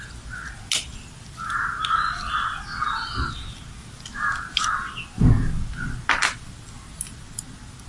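Sharp plastic-and-metal clicks and a dull knock as the tape mechanism of a cassette deck is handled and worked on. A few harsh calls sound in the background between the clicks.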